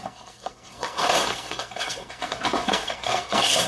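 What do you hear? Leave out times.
Handling noises as a paddle hairbrush is taken out of its paperboard product box: scrapes, rustles and irregular clicks.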